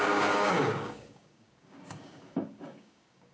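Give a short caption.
Hand-held immersion blender whirring in a bowl of soap oils, mixing in white oxide.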